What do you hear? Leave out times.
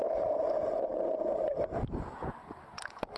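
Muffled water gurgling and sloshing as heard by a camera held under the river's surface.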